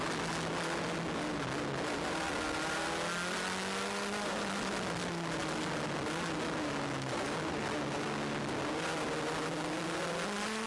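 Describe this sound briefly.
Race car engine heard from inside the cockpit, running hard under race load over loud road and wind noise. Its revs climb and fall repeatedly.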